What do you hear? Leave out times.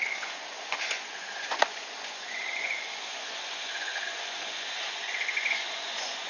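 Outdoor woodland ambience.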